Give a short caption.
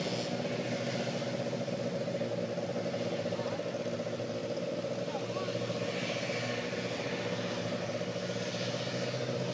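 Hovercraft engines and lift-thrust fans running on the river.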